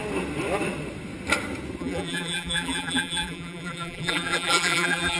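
Motorcycle engines running in a group on a city street, with a vehicle horn sounding in a quick string of short beeps about two seconds in, then a long continuous horn blast from about five seconds in.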